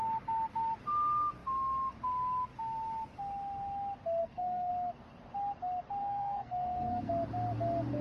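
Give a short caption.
A slow tune of clear, whistle-like single notes, blown on something held to the mouth.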